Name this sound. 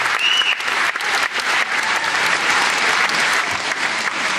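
applause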